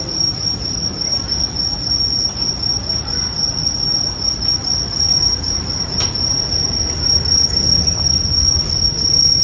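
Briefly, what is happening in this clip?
Crickets chirping in a steady, high, fast trill, over a low background rumble.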